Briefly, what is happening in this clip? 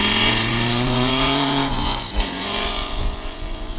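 Saab Sonett III's V4 engine running hard under acceleration, its pitch rising and dropping several times as the revs climb and fall.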